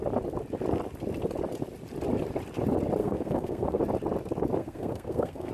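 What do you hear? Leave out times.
Wind buffeting the microphone of a camera moving along a trail: a continuous rushing rumble that keeps surging and dipping.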